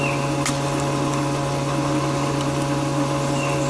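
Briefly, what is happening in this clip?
Steady electric motor hum from the boat.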